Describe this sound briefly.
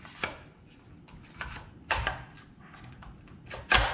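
Irregular metallic clicks and knocks of Browning BAR Mark 3 rifle parts being handled and fitted together in a gun vise during reassembly.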